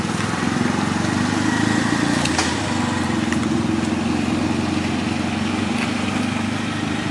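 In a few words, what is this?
engine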